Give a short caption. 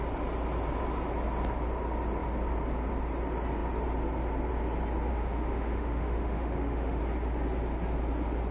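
MTR Tsuen Wan Line M-Train heard from inside the car.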